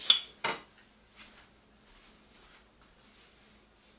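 Stainless steel ladle clinking against metal twice, a sharp ringing clink and a second one just under half a second later, followed by faint handling sounds.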